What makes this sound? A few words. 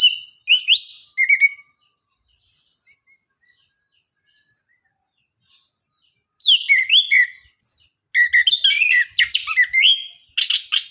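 thrush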